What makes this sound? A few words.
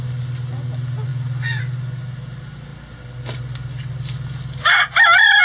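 rooster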